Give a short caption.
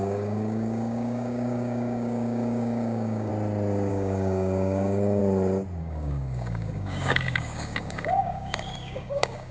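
Lada Niva engine revving hard while the car pushes through deep mud.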